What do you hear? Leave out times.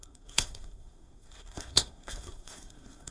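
Bubble-wrap packaging crinkling and rustling as it is snipped with scissors and pulled open around a circuit board.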